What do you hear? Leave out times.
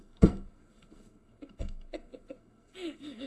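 People laughing, mostly quiet giggles and wheezing breaths between short bursts.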